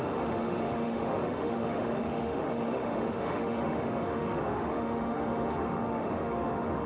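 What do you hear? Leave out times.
Electric motor and propeller of a small homemade RC foam glider in flight: a steady hum under a loud rush of air.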